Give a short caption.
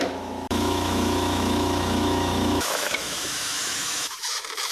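Hand work on a rubber shoe sole in a cobbler's shop: light rubbing, scraping and small clicks.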